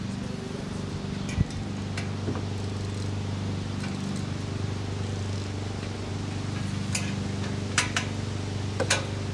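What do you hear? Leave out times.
Scattered sharp metal clinks and knocks as steel swing-set frame tubes are handled and fitted together, over a steady low hum.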